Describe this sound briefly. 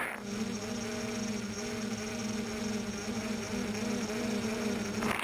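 FPV tricopter's electric motors and propellers humming steadily in flight.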